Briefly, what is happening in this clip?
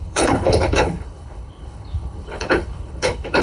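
Metal clanks and scrapes as a steel nail bar levers the front lower suspension arm down and the worn lower ball joint is worked out of the hub. The clanks come in a few clusters.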